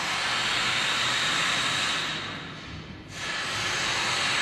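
Loud, even hiss of rushing air in two long swells, dipping briefly about three seconds in.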